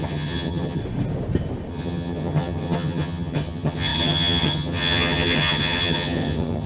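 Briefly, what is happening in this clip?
Coach wheels of an Indian Railways AC express squealing against the rails as the train pulls out of a station, the high squeal coming in two spells over the running rumble and clack of the wheels.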